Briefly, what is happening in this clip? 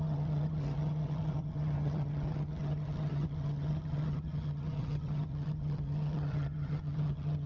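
Sportbike engine running at a steady cruise under heavy wind rush.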